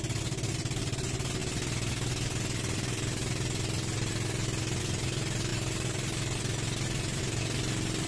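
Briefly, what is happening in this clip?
Twin Honda 16 hp engines of a fiberglass outrigger boat running steadily at speed, a constant engine drone over the rush of water and wind.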